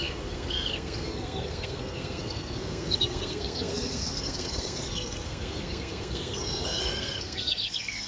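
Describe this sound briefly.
Wetland birds calling over a steady low background din: many short chirps and whistles from several birds.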